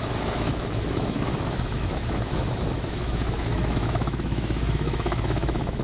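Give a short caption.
Large military transport helicopters with their rotors and turbine engines running steadily and loudly as they lift off and fly away.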